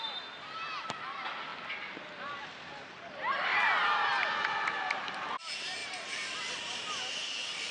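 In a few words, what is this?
whistle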